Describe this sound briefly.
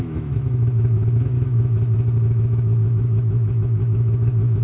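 Polaris snowmobile engine running loudly and steadily at idle just after starting.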